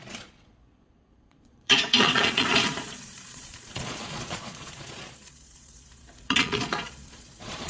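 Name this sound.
food dropping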